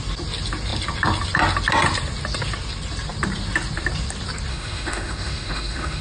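Silicone whisk stirring a melted butter mixture in a stainless steel saucepan: a soft wet scraping with clicks and taps against the pan, loudest in a quick cluster between about one and two seconds in, then lighter ticks.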